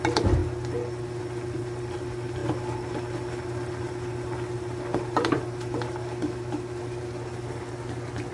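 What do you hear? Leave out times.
A small pot of noodle broth with vegetables boiling on a gas stove, bubbling steadily, with scattered light knocks of a plastic spoon against the pot as the instant noodle block is stirred and pressed down.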